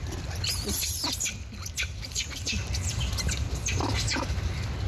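A troop of rhesus macaques giving many short, high-pitched squeaks and squeals while they scamper and play-fight, with a few lower calls about four seconds in.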